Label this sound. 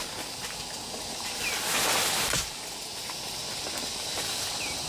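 digging tool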